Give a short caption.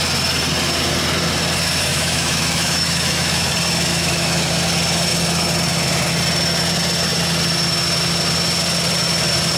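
Twin-engine turboprop jump plane running on the ground: a steady engine and propeller noise with a low hum and a steady high turbine whine.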